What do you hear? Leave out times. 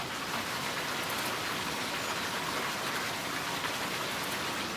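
Thin waterfall: a narrow stream of water falling from a rock ledge and splashing steadily into a shallow pool, a continuous spattering hiss.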